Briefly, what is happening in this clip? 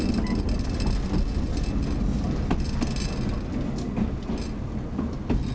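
A 1923 Brill streetcar running along its track, heard from aboard: a steady rumble of wheels and motors.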